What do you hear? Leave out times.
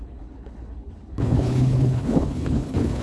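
Car traffic on a street with wind buffeting the microphone.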